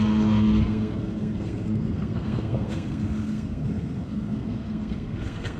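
Cruise ship's horn sounding a long, steady blast that cuts off about half a second in, followed by wind buffeting the microphone over a low rumble.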